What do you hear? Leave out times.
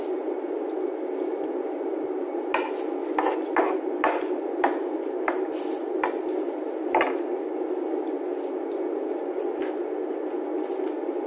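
Crab and shrimp shells being cracked and peeled by hand.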